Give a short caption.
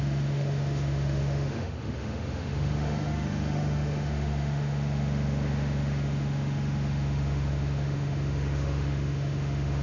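Alexander Dennis Enviro200 bus's diesel engine idling while the bus stands still, heard inside the saloon.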